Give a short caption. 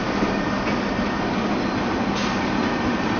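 Electric locomotive moving slowly through a station, with a steady running and blower noise.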